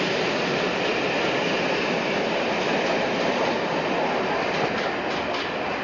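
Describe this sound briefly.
Passenger train coaches running past a platform at speed: a steady rush of wheels on rail, with a few clicks as the tail of the train goes away.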